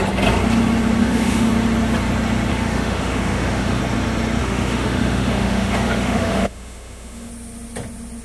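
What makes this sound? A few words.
forklift engine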